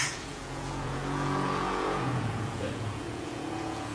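A low engine hum that swells and then eases, with a short hiss just after the start.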